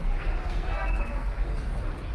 Walking through the various areas in the park, Binaural recording, Zoom H6+ Soundman OKM II